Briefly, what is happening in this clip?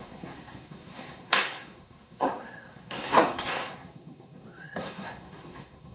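A metal spoon scrapes and knocks against the sides of a pressure cooker as mint and coriander leaves are stirred into masala, with irregular sharp clinks.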